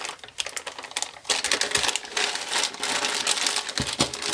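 Thin plastic hardware bag crinkling and rustling as it is opened and handled, with rapid small clicks of the metal mounting parts inside it.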